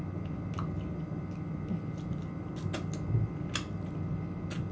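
Close-miked mouth sounds of eating: a few sharp lip smacks and mouth clicks, roughly a second apart, over a steady low electrical hum.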